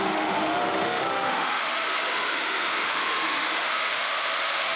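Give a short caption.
Multi-engine, supercharged super modified pulling tractors running at full throttle under load.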